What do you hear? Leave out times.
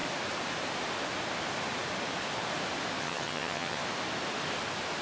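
Steady rush of flowing water, an even hiss that holds without a break.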